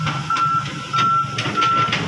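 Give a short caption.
Volvo wheeled excavator working, its warning alarm beeping in an even steady train over the diesel engine rumble.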